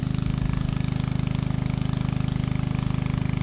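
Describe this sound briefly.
Small engine of a power sprayer running steadily at a constant speed, driving the pump that feeds the spray hose for treating the coconut trees.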